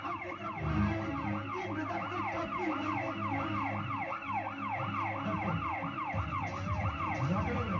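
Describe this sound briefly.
A warbling siren-like tone.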